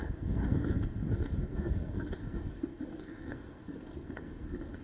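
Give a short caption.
Footsteps on a concrete floor and rustling of clothing and gear as a player moves through a building.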